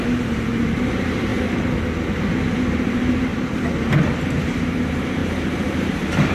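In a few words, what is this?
siren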